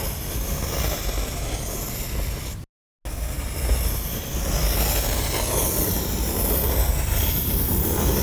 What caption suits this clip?
Sound effects > Objects / House appliances
Pencil stroke slow soft
Pencil scribbles/draws/writes/strokes slowly and softly.
draw, pencil, write